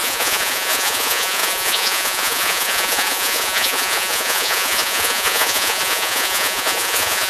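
Steady rain-like hiss with a few faint ticks.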